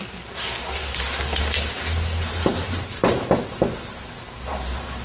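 Marker pen writing on a whiteboard: a few faint, short strokes and taps as letters are drawn, over a low steady room hum.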